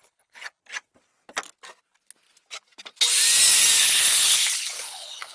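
A 7-1/4-inch circular saw cuts through an old barn board for about a second and a half, then the blade winds down with a falling whine. Before the cut there are a few light knocks and taps as the board is handled.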